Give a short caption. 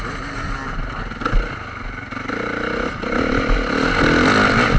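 Motocross dirt bike engine, heard from a camera mounted on the bike, revving up and dropping back again and again as the rider accelerates through the track.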